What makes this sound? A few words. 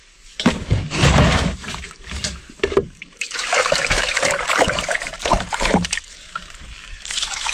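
water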